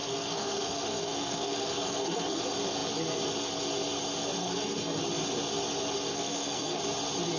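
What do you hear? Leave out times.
Engine-driven vacuum pump of a portable milking machine running steadily, drawing vacuum for the teat cups during milking.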